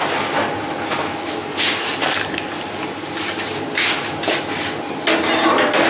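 Handling noises from a lidded Le Creuset cast-iron pot being lifted off a wicker trivet and carried away. There are a few brief knocks and scrapes, and the longest, loudest scraping clatter comes near the end.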